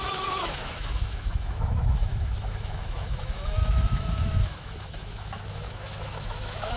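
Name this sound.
RC boat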